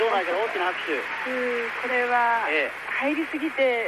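Only speech: a television commentator talking, with some drawn-out vowels.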